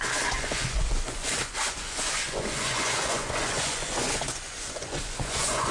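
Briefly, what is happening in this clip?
Bedding being handled in a small camper cabin: a sleeping bag's fabric shell and a sleeping mat rustling and being moved, with scattered knocks and thumps.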